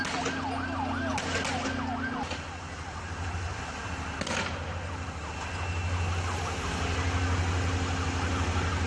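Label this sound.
siren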